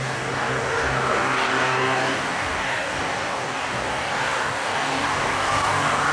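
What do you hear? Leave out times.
Road traffic passing.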